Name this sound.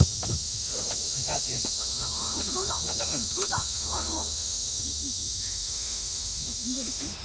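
cicada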